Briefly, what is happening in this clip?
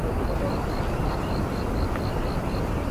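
Small birds chirping over a steady hiss.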